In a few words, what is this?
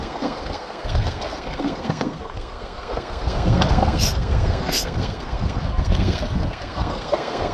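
wind and waves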